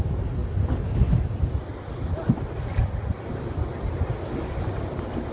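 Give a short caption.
Wind buffeting the microphone over the wash of choppy sea water, a rough steady rumble.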